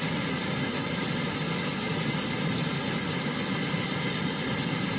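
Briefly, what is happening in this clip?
Sud Aviation Gazelle helicopter's Turbomeca Astazou turboshaft running up during start-up: a high turbine whine slowly rising in pitch over the rush of the engine and the spinning rotor as it gathers speed.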